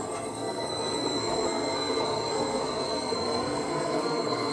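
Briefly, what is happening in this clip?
Candy front-loading washing machine running, a steady whirring noise with a high whine that slowly rises in pitch.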